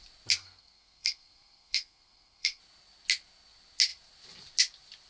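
Fingers snapping in a steady rhythm, about three snaps every two seconds, over a faint steady high whine.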